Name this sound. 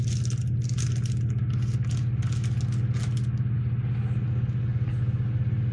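packing handling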